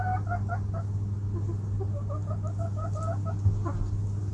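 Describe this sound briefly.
Chicken clucking: one drawn-out call that rises slightly.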